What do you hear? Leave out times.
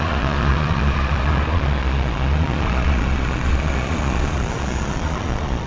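Hong Kong double-decker electric tram running along its street tracks: a steady low rumble of wheels and motor.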